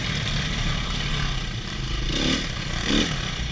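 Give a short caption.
Dirt bike engine revving up and down repeatedly while riding a rough trail.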